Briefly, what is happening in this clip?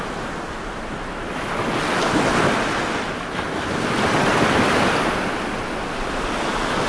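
Ocean surf.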